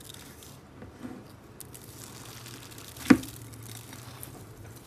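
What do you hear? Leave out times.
Clear slime loaded with confetti sequins and glitter being squished and kneaded by hand, with soft crinkling and scattered sharp sticky clicks and pops.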